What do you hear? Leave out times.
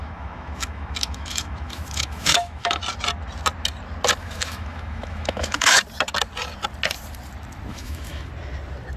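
Spade digging in wet clay soil around a buried rusty iron piece: the blade scrapes and knocks irregularly.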